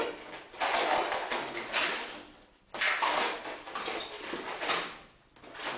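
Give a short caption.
Red latex modelling balloon squeaking and rubbing against itself and the hands as it is twisted and folded, in a series of long squeaky rubs with short pauses between them.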